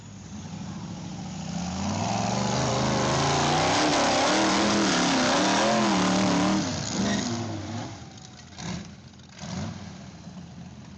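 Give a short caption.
Off-road buggy engine revving hard in two long full-throttle bursts.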